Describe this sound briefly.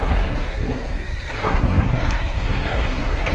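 Wind buffeting the microphone of a camera moving fast down a dirt mountain-bike trail, mixed with the low rumble of a mountain bike's tyres on packed dirt. The noise is loud and steady and drops out briefly a few times.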